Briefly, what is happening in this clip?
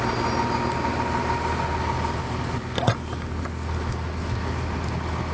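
Cummins ISC inline-six diesel of a 1999 Nova Bus RTS, heard from on board.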